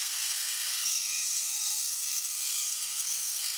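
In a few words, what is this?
angle grinder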